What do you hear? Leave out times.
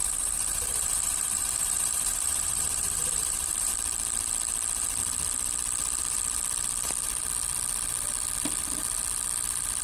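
Fuel injector test bench running a flow test, firing four car fuel injectors into graduated cylinders at about 3 bar. It makes a steady mechanical hum with a constant high-pitched whine.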